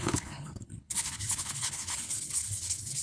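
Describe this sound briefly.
A small brush scrubbing soapy engine parts in a car's engine bay with quick scratchy strokes.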